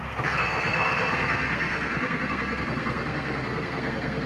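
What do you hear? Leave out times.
SANY hydraulic excavator working under load, its diesel engine and hydraulics running steadily while the steel bucket scrapes and digs through a pile of broken stone.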